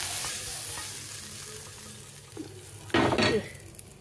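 Hot tadka sizzling in a pot of dal, the hiss dying away over the first couple of seconds. Just after three seconds in comes a brief, loud double sound.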